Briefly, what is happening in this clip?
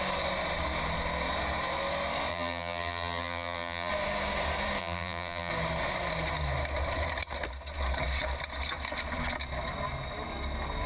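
Race car engine heard from inside the cockpit, running hard under load.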